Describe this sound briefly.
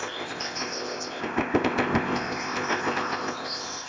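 Woodland birdsong.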